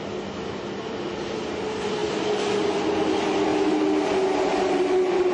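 Kintetsu electric commuter train approaching and running into an underground station platform, growing steadily louder, with the running noise echoing off the tunnel and platform walls. From about halfway in, a whine in several tones rises above the rumble and falls slightly in pitch as the train comes alongside.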